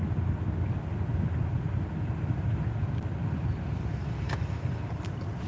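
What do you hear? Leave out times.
Steady low rumble of a car heard from inside the cabin, with a few faint clicks.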